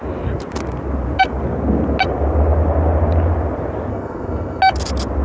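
Metal detector giving a few short beeps as its coil is swept back over a freshly dug hole, still signalling a buried target.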